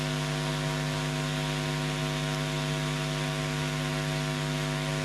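Steady electrical mains hum with a faint hiss underneath, unbroken and unchanging.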